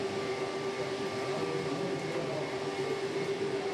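Steady whine from the hydraulic pump of a radio-controlled scale Liebherr 946 excavator as it slews and works its boom, one constant pitch over a machine hiss.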